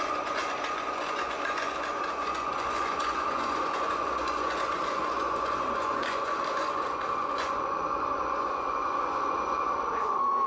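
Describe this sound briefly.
Small motors of radio-controlled model trucks and machines whining steadily, with scattered light clicks.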